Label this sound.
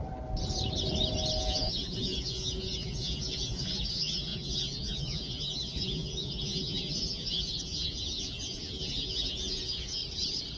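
bird flock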